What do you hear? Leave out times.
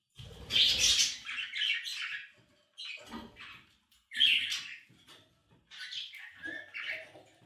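Pet budgerigars (parakeets) chirping and warbling in quick, busy bursts.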